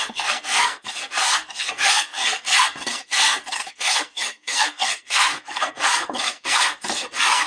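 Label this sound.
slicer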